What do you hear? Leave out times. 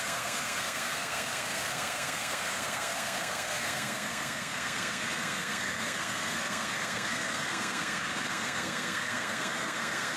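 Jet engines of a U.S. Air Force C-17 Globemaster III running as it taxis, making a steady, loud rushing jet noise.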